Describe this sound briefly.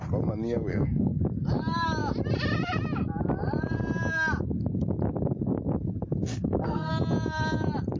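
Goats bleating, about six separate calls with some wavering in pitch, over a steady low background noise.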